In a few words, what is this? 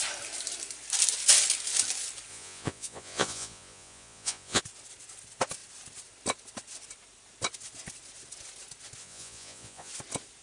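parchment paper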